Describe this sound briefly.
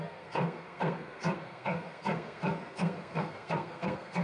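Narrow-gauge steam locomotive 99 1741-0, a Saxon VII K 2-10-2 tank engine, pulling away with its train.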